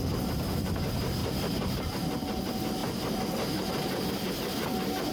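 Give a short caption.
Brighton Terrier 0-6-0 tank steam locomotive and its train running along the line, heard from the carriage behind: a steady mix of engine exhaust, hiss and wheels on rail.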